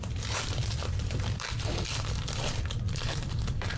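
Shiny foil wrapper of a trading-card pack crinkling and tearing as it is pulled open by hand, in several short, irregular crackles.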